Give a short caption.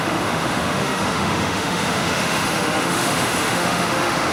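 Road traffic on a busy city street, cars and a lorry passing with a steady engine hum and tyre noise.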